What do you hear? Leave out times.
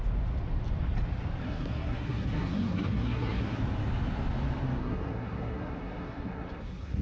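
Concrete mixer truck's diesel engine running loudly close by, a steady low rumble.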